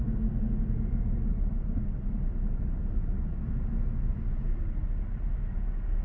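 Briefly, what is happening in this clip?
Steady low rumble of a car driving: road and engine noise from the moving car.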